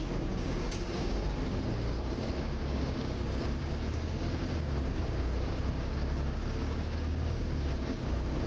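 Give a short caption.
Interior running noise of a Volvo B7TL double-decker bus under way: the six-cylinder diesel and its engine cooling fan making the whining, vacuum-cleaner-like "hoover" sound typical of this model.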